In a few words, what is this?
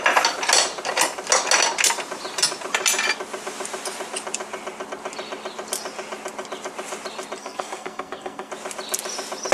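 screwdriver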